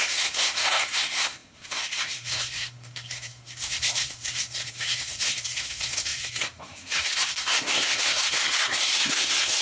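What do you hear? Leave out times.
Sponge scrubbing a wet, soaped bathroom surface.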